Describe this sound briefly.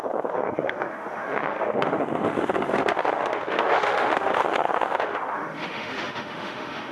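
Airflow rushing over the microphone of a camera worn in paraglider flight, buffeting unevenly.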